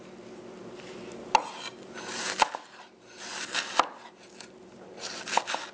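Chef's knife chopping a red onion on a wooden cutting board: crisp slicing through the onion with a handful of sharp knocks of the blade on the board, spaced irregularly about a second apart.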